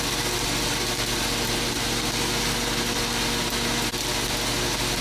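Diced onions sizzling in oil in a nonstick frying pan, a steady hiss, over a steady low hum. The sound drops out for an instant about three and a half seconds in.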